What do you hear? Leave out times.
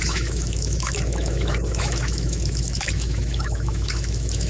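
Water trickling and dripping around a gliding canoe, with many scattered sharp drip ticks over a low steady rumble.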